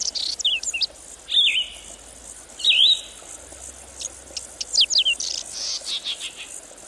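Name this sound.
bird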